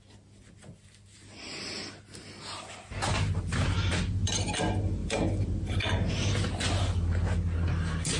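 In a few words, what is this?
tool handling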